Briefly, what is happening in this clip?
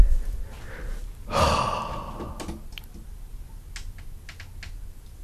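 Diecast toy cars being handled, with scattered small clicks as they are picked from a plastic storage case and set into a plastic track's starting gate.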